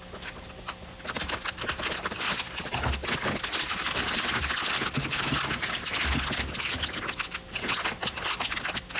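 Clear plastic wrapping crinkling and rustling as it is cut and pulled off a handbag's handles, starting about a second in.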